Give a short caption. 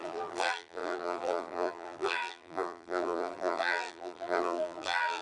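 Fila Brasileiro dog barking repeatedly in quick succession at a man who confronts it with a stick during a temperament test.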